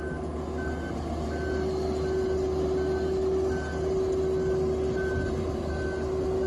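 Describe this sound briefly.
Marine Travelift mobile boat hoist travelling with a motor yacht slung beneath it.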